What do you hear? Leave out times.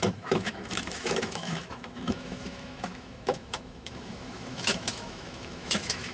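Scissors snipping through plastic packaging strips: a series of irregular sharp clicks.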